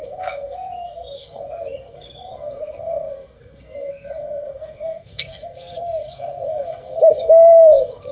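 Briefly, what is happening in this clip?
Spotted dove cooing.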